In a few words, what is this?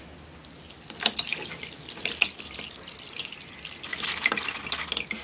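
pouring water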